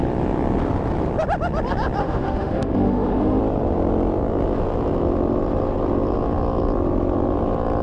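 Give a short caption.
Dirt bike engine running steadily at speed, heard close from the rider's position.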